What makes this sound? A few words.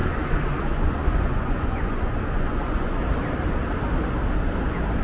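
road traffic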